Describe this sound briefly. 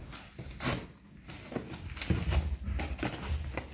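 Cardboard carton and plastic wrapping of a boxed TV being torn and crinkled open by hand.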